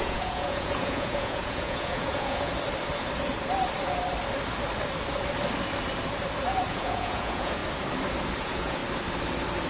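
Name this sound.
insects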